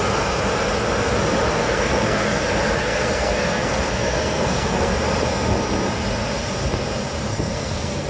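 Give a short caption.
Boeing 777-300ER's twin GE90-115B turbofan engines running at taxi power, heard from a distance.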